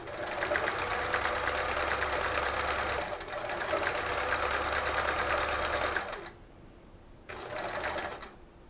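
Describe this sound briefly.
Sewing machine running at a steady speed while free-motion quilting, stitching in long runs and stopping briefly a few times.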